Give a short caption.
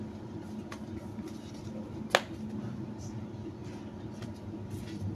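A steady low hum with a few sharp clicks or knocks.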